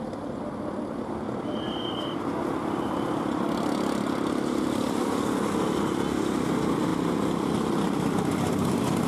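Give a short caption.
Airbus A330-243's twin Rolls-Royce Trent 700 jet engines running at taxi thrust, a steady jet whine and rumble that grows louder as the airliner taxis close by.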